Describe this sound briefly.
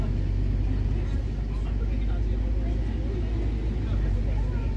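A bus under way, heard from inside the passenger cabin: a steady low engine and road rumble whose pitch rises and falls as it pulls away and changes gear.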